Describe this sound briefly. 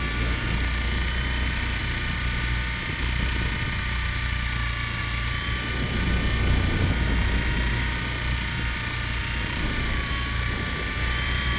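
Small RC helicopter's motor and gears whining steadily, picked up by a camera riding on the helicopter itself, over a low rumble of rotor wash.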